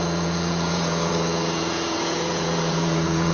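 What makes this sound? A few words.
hot air gun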